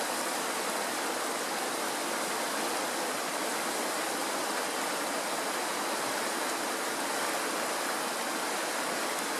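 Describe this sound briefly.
Mountain stream rushing over rocks in shallow white-water riffles: a steady, unbroken wash of water noise.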